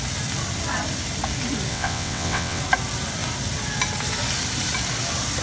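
Beef sizzling in a tabletop Korean barbecue grill pan while metal tongs stir and turn it, with a few sharp clicks of the tongs against the pan.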